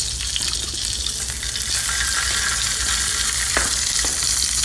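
Steady sizzling hiss with fine crackle from beef cooking in a hot Coca-Cola can, with two light clicks about four seconds in.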